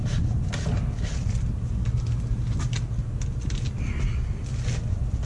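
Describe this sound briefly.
Hands working a glued PVC pipe and fitting on a pool pump.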